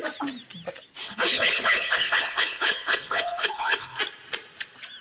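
Hearty, high-pitched laughter in quick repeated bursts. It breaks briefly about a second in, is loudest around two seconds in, then trails off fainter near the end.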